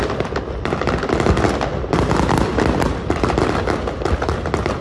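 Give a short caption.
Fireworks going off in quick succession: a dense, continuous crackle of bursting shells and reports with low booms underneath.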